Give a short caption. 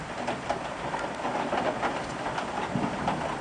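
Heavy thunderstorm rain pattering steadily, with many sharp, irregular drop taps close by.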